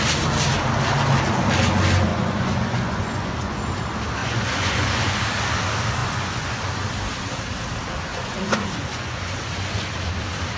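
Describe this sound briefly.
Traffic on a flooded, wet street.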